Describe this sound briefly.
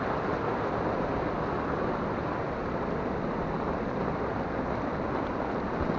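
Heavy rain falling steadily onto a flooded street, with water running over the road.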